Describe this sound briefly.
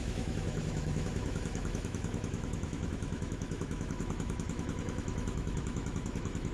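Boat engine running steadily with the boat under way, a fast even beat.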